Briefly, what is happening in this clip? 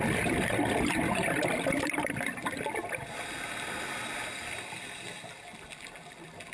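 Scuba regulator exhaust bubbles underwater.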